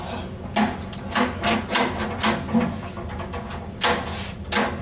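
Frost Products coin-operated condom vending machine being worked by hand: a run of sharp clicks and clunks from its turn-knob coin mechanism and dispensing tray, about eight in all over some four seconds.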